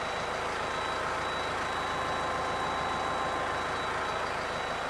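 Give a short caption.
Kubota M5111 tractor's diesel engine idling steadily, with a thin high whine coming and going over it.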